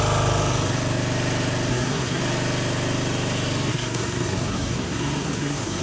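Ride-on lawn mower engine running steadily as the mower tows a rope, hauling a sunken motorbike out of a canal under load; the engine note shifts about half a second in.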